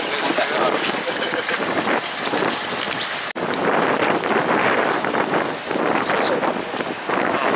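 A person talking, with wind noise on the microphone.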